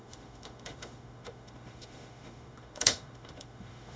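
Small plastic clicks of a blade holder being handled and fitted into a Silhouette Cameo 4's tool carriage, with one sharp click about three seconds in.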